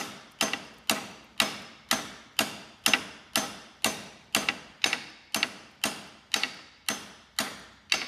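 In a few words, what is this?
hammer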